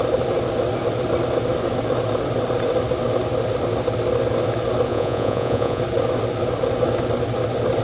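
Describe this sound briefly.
Insects trilling.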